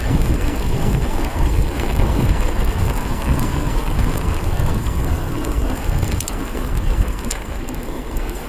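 Wind rumbling on the microphone of a handlebar-mounted camera and fat tyres rolling over snow as a fatbike is ridden, with two sharp clicks near the end. The rumble eases off slightly in the last second or two.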